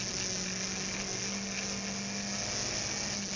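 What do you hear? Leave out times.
In-car sound of a Skoda Fabia RS Rally2's turbocharged four-cylinder engine at full stage pace, holding a steady high pitch.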